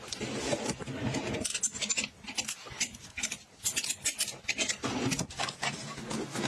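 White plastic clothes hangers clicking and clacking against each other and sliding along a closet rail as they are handled, with clothing fabric rustling.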